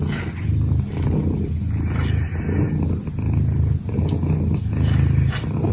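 Domestic tabby cat purring, a low steady rumble that swells and eases with its breaths.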